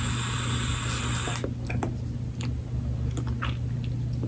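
Soft airy hiss of a long draw pulled through an Aspire AVP Cube pod vape with its airflow fully open, stopping about one and a half seconds in, followed by a few faint clicks and a soft exhale.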